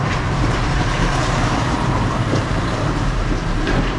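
Automatic coffee vending machine running as it prepares a drink: a steady mechanical whir and hum with a few light clicks.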